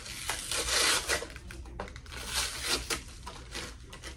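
Plastic packaging being torn open and crinkled by hand, in several rustling spells, loudest about a second in.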